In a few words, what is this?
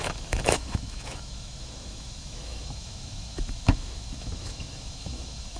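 utensils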